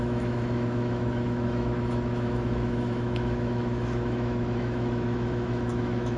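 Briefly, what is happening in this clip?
Commercial microwave oven running, a steady low electrical hum over a fan-like whir.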